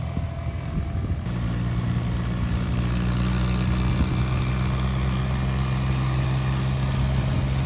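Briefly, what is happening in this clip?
Diesel engines of VST mini tractors running under load while towing loaded trolleys.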